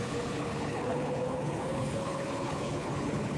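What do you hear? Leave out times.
JR Central 315 series electric multiple unit pulling away from a platform: over a steady hum.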